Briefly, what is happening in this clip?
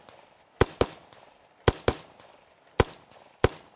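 An LMT MARS-L 5.56 mm rifle fired semi-automatically.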